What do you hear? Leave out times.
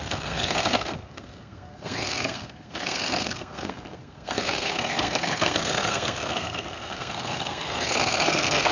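2WD radio-controlled car driving, its motor whining in bursts of throttle with short pauses between.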